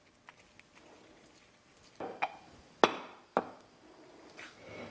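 A few sharp metal clicks and knocks, the loudest about three seconds in, as a freshly greased tapered roller wheel bearing is set into the hub of a brake rotor, then softer handling noises near the end.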